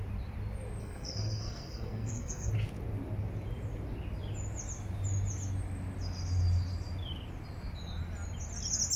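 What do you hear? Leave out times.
Eurasian robin singing: short, high, thin phrases with pauses between them, and a few denser trilled phrases. A low rumble runs underneath.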